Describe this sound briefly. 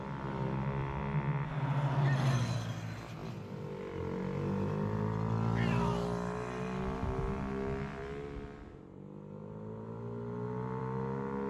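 ATV engine running and revving as the quad rides back and forth, its pitch climbing and dropping with the throttle. It swells louder several times as it passes close.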